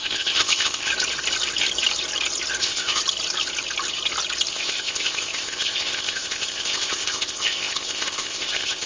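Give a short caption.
Aquarium water trickling and bubbling steadily, a continuous patter of fine drips and splashes at the surface.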